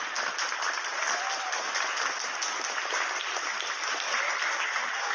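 A large crowd of students applauding: steady, dense clapping from many hands, with a few voices faintly heard through it.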